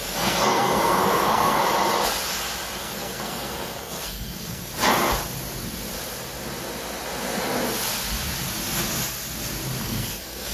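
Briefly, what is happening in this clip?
Carpet extraction wand worked over thin commercial low-pile carpet, with the vacuum sucking up the hot water as it goes: a steady rushing noise with a few louder swells.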